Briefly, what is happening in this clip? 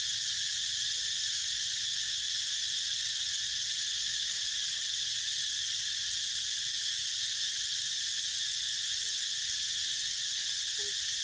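Steady, high-pitched insect chorus droning without change.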